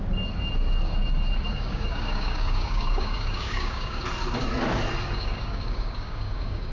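A large road vehicle passing in street traffic, with a steady high squeal lasting about five seconds and a sharp burst of noise about four and a half seconds in.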